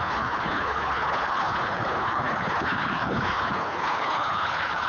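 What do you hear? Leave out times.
Steady jet engine noise from an Airbus A380's four engines as the airliner rolls out along the runway after touchdown.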